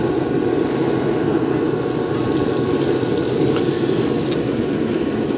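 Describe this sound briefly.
Steady low rushing hum of a Traeger pellet grill running with its lid open, its fan and fire pot going.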